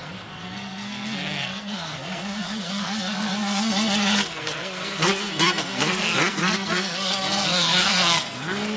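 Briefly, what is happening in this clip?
Motocross dirt bike engines at a race, revving up and down in a high buzz that keeps rising and falling in pitch.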